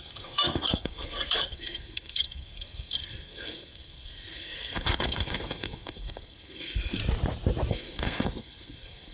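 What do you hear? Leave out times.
Pliers working steel wire around the corners of a steel plate on a tractor seat's spring base: irregular metallic clicks, clinks and scrapes as the wire is twisted tight.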